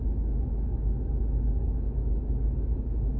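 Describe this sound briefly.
Car engine and road noise heard from inside the cabin: a steady low rumble while driving in slow town traffic.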